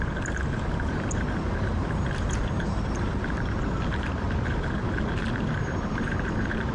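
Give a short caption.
Steady rumble of wind and road noise picked up while riding a Segway Ninebot Max electric kick scooter amid city traffic, with a few short ticks and rattles here and there.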